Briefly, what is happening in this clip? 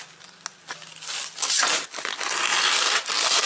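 A wooden knife handle being rubbed by hand with a cloth pad in repeated back-and-forth strokes.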